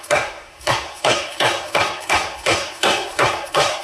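A mallet repeatedly striking the aluminium lower unit (gearcase) of a Johnson 40 HP outboard, about three blows a second, each with a short metallic ring. The blows are meant to knock the lower unit loose from the midsection, which a bolt is still holding.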